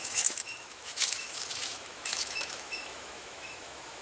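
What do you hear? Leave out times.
Ripe jackfruit being pulled apart by hand.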